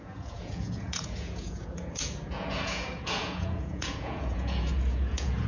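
Crisp deep-fried murukku, a spiral of rice and urad dal dough, cracking as it is broken apart by hand: four sharp snaps about a second apart, with brittle crackling between them.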